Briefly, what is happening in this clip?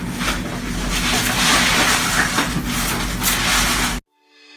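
Small metal clicks and scrapes of a hex key working the chainring bolts as a chainring is fitted to a bicycle crank spider, with a few sharper clicks, over a steady low hum.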